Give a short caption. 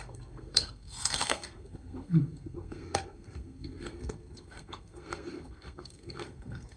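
A person eating.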